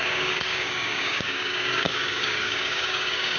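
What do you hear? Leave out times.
Steady metal-workshop noise: a power tool running with a high whine, over low machine hum, with a few sharp clicks.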